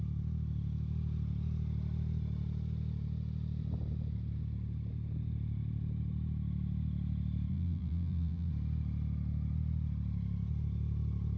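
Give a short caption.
Yamaha MT-09's 847 cc CP3 inline three-cylinder engine idling steadily through a full Akrapovic exhaust system.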